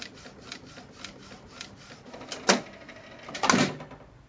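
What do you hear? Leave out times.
Inkjet CD printer printing.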